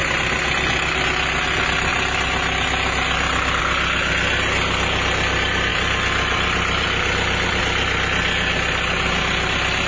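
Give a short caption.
Kubota M6040 tractor's diesel engine idling steadily.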